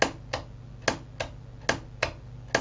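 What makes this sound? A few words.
electric spark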